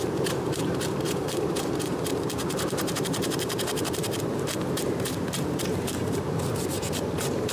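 Knife blade scraping a piece of silver birch bark in quick repeated strokes, several a second, raising fine bark shavings as tinder for a ferro rod spark.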